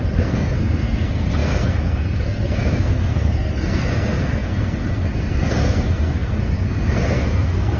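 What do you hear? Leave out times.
Double-stack intermodal train's well cars rolling past: a steady heavy rumble with repeated clacks of the wheels over the rail joints.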